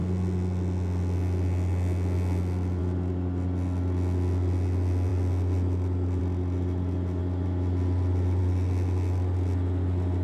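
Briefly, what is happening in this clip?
Steady low drone of a Bombardier Dash 8 Q400's Pratt & Whitney PW150A turboprop and six-bladed propeller at climb power, heard from inside the cabin.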